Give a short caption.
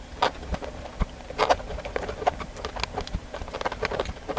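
Utility razor knife scraping and cutting the rotted old surround off a subwoofer woofer's metal basket and cone.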